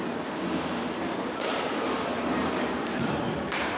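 A baseball bat striking a pitched ball with a sharp crack near the end, with another hard knock about one and a half seconds in, over the echoing hubbub of an indoor batting cage.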